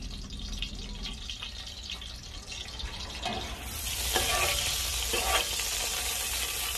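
Hot cooking oil in a pot breaking into a loud, steady sizzle about four seconds in as food goes into it, with a few scrapes of a stirring utensil; before that only a low hiss and light clinks.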